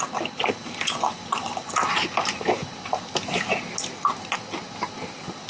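Close-miked chewing of charcoal-grilled chicken: irregular wet mouth clicks and smacks, a few every second.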